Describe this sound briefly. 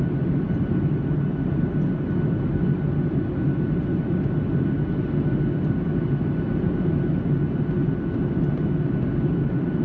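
Inside the cabin of a SpiceJet Boeing 737 in flight: the steady low rush of jet engines and airflow, with a thin steady whine above it.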